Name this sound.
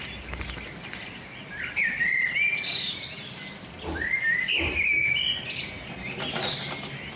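blackbird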